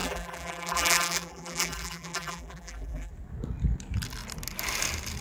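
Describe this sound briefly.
Dry cat kibble poured from a plastic jug onto a plate and paving stones, rattling out in several short pours.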